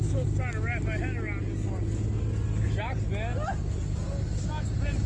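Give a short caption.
Off-road truck's engine running steadily at idle, a constant low hum, while the truck sits stuck against a tree.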